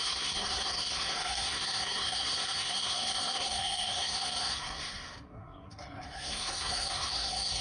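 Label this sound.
RC truck motor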